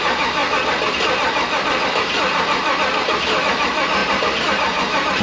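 Starter cranking the Silverado's freshly cammed, LT4-supercharged V8 in a fast, even churn for about six seconds. Near the end a deeper, louder surge comes in as the engine fires briefly. This is a first start attempt after the cam and blower install.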